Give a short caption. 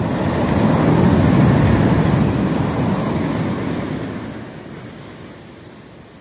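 Rough ocean surf breaking and washing up a sandy beach.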